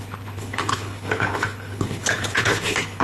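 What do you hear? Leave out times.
A hand screwdriver driving small wood screws into a 3D-printed ABS plastic support: scattered clicks, scratches and small knocks of the screws and parts being handled.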